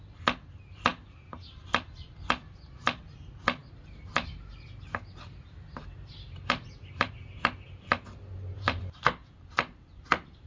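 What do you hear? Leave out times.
Cleaver slicing peeled green mango thinly on a wooden cutting board.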